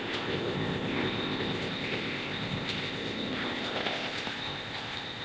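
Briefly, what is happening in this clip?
Steady rain falling on leaves.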